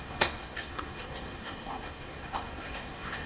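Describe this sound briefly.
Eating sounds of people chewing fried chicken: scattered sharp mouth clicks and smacks, a dozen or so.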